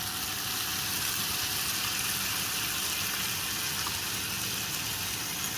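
Chopped tomatoes sizzling steadily in hot oil with fried mutton and onions, the hiss picking up just after they go into the pan, over a steady low hum.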